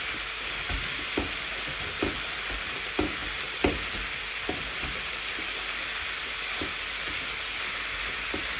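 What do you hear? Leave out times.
Ground beef and chopped onion sizzling in hot oil in a nonstick frying pan, starting abruptly, while a wooden spatula stirs and breaks up the meat, knocking and scraping against the pan at irregular moments.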